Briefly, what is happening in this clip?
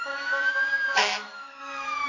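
Emergency-vehicle sirens wailing, several overlapping tones rising and falling slowly in pitch.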